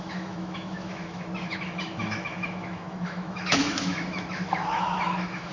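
A single air rifle shot about three and a half seconds in, one sharp crack over a steady low hum, with faint squeaks and chirps around it.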